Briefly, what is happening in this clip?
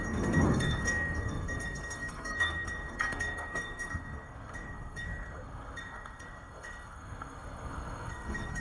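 Mountain bike riding fast down a dusty dirt trail, heard from a helmet camera: wind buffeting the microphone and tyres rolling and crunching over dirt and gravel, with scattered rattles and clicks from the bike.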